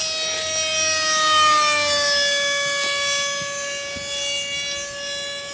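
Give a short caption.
RC model Sukhoi Su-30 jet flying past with a steady high whine.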